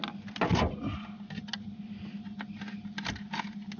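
Knocks and rattles in the bottom of an aluminum jon boat as a just-caught crappie is handled for measuring, with the loudest thump under a second in and fainter ticks after, over a steady low hum.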